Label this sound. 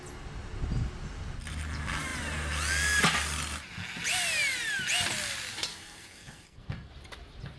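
electric drill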